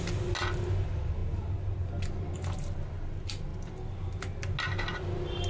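Wet squelching of thin slices of meat being dipped and turned in a thick masala marinade in a bowl, with a few sharp clicks now and then.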